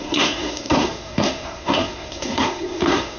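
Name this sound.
wooden spoons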